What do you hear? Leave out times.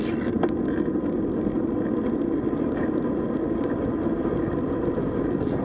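Steady rushing wind on the microphone and tyre and road noise from a road bike riding along, with a few brief clicks.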